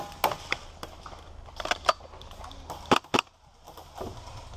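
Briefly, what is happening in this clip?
Airsoft guns firing.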